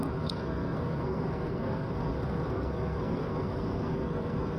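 MacLean underground rock bolter running steadily in gear with the park brake released, a constant even machine hum heard from the operator's cab, with a short faint high tone about half a second in.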